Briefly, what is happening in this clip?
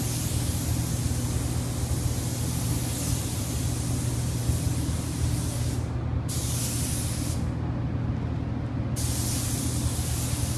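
Gravity-feed air spray gun hissing steadily as it sprays paint onto a car body, over a steady low hum.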